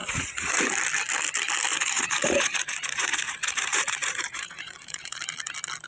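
Scratchy rustling noise with irregular crackles, weakening over the last couple of seconds.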